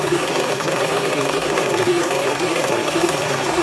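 Electric home candyfloss machine running with a steady motor hum as its heated head spins out sugar floss.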